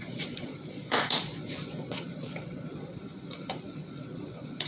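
Sharp clicks and light taps of a kitchen container and utensils being handled, with two loud clicks in quick succession about a second in and a few fainter ticks after.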